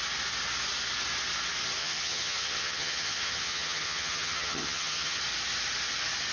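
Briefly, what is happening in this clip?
Pork loin sizzling steadily in olive oil in a pan as it browns.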